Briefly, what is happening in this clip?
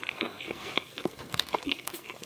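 Close-miked eating sounds of people biting and chewing pizza and chicken wings, with many small, irregular mouth clicks and smacks throughout.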